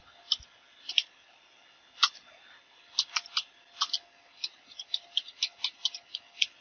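Computer keyboard keys clicking in irregular typing: a few scattered keystrokes at first, then a quicker run of keystrokes from about three seconds in.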